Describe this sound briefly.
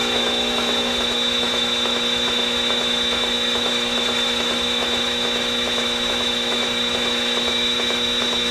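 Steady electric hum and buzz made of several held tones, played through small guitar amplifiers, with a faint fast pulse beneath it.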